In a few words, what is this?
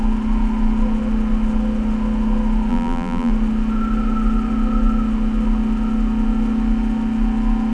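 hum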